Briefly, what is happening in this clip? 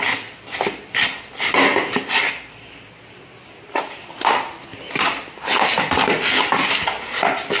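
Hand kneading soft wheat-flour dough in a plastic bowl: irregular squishes and slaps of the dough.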